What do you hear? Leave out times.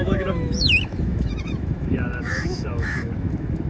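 Crows cawing several times over a steady low rumble of wind and water.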